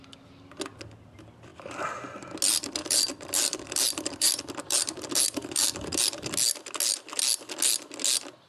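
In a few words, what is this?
ratchet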